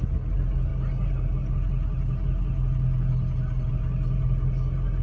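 Inside the cab of a 2003 Ford F-350, its 6.0-litre turbo-diesel V8 running at idle with a steady low hum.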